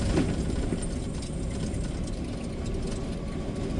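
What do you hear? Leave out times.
Steady engine and road noise inside a semi-truck's cab while driving, a dense, even low drone.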